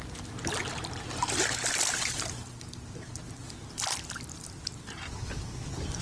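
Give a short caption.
Water lapping and sloshing against a plastic fishing kayak's hull.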